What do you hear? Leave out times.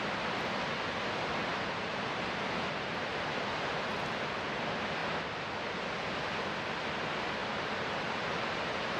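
Upper Whitewater Falls, a tall multi-tiered cascade, pouring with a steady, unbroken rush of falling water.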